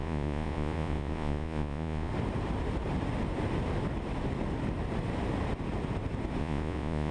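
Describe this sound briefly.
Alfa Romeo 33 driving at a steady road speed: a constant low rumble of road and driving noise with wind buffeting the microphone, with no distinct engine note standing out.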